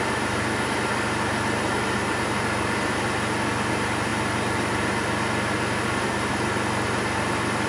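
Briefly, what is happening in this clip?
2002 Pontiac Grand Prix GT's 3.8 L 3800 Series II V6 idling at just under 1,000 rpm, heard from inside the cabin.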